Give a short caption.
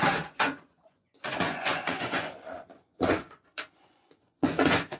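Irregular knocks, clatter and rattles of the orange metal cover of a Vevor diesel air heater being handled, fitted and pressed into place, with short pauses between them.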